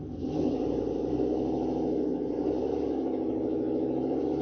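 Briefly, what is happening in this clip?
A Humvee's 6.2 L LS3 V8 and drivetrain, heard from inside the cab while driving, with a steady hum of engine and road noise.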